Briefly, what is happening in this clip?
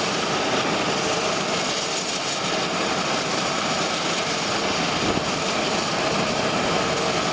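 Beech 1900D's Pratt & Whitney PT6A turboprop engine running steadily on the ground, a constant engine whine with propeller noise.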